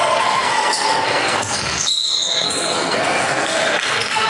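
Ball bouncing on a hard floor in a large, echoing hall, with voices in the background.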